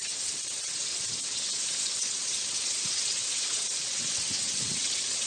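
Flour-coated chicken pieces shallow-frying in hot oil in a pan: a steady hissing sizzle with small crackling pops.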